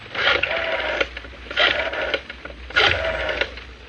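A rotary telephone dial being dialed: each digit is a sharp click as the dial is pulled round, then a short run as it spins back. Three digits come about 1.2 seconds apart.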